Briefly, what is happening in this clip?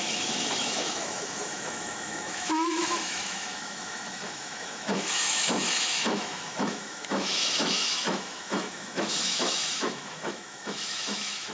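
Ivatt Class 2MT steam locomotive 46447 working alongside.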